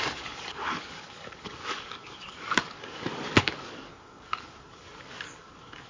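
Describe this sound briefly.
A person handling gear and shifting on a gravelly lakeshore: scattered rustling and scraping with a few sharp clicks, the loudest a short ringing clink late on.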